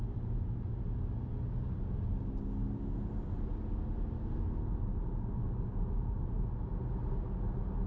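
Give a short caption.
A car running on a wet road, heard from inside: steady tyre and engine rumble, with the engine note rising and falling several times.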